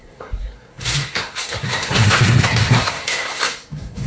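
Rustling and clattering of things being rummaged through for about three seconds, starting about a second in, with a few low knocks underneath.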